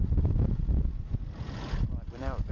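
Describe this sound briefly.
Motorcycle riding along, its engine heard under a heavy, steady rumble of wind noise on the rider's external microphone with the helmet visor open.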